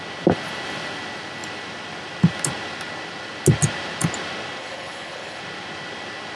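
Several short sharp clicks, some in quick pairs, over faint steady hiss and a thin high tone: a computer mouse being clicked.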